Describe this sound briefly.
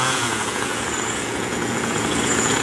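Gas string trimmer's two-stroke engine running and cutting grass, revving up and down as the throttle is worked.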